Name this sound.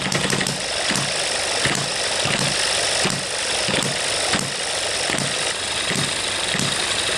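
model engine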